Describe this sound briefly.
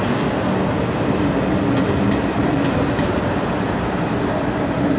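ČD class 680 Pendolino electric train running past close by, with a steady rumble and hum and many irregular clicks of wheels over rail joints.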